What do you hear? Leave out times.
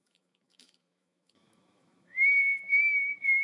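Light plastic clicks and knocks as the pieces of a Lego Bionicle figure are handled.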